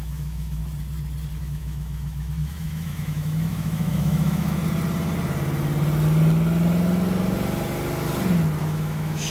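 Chevrolet 350 V8 with headers, heard from inside the 1972 Camaro's cabin while driving: steady at first, then rising in pitch and loudness as the car accelerates from about two and a half seconds in. Near the end the engine note drops quickly, as the Turbo 350 automatic upshifts, and settles back to a steady cruise.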